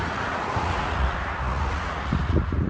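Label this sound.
wind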